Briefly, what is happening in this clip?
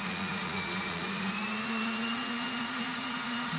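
Ryobi cordless drill motor driving a tap into a metal L bracket, in two runs.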